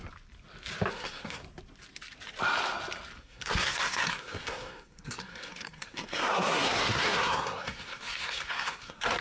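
Plastic vapor-barrier sheeting crinkling and rustling in irregular bursts as a person crawls across it, with scattered knocks; the loudest, longest rustle comes about six and a half seconds in.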